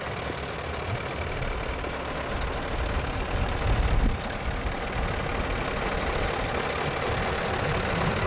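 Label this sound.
truck engine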